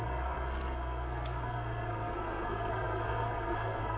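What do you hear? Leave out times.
A motor vehicle's engine running steadily, with a heavy low rumble.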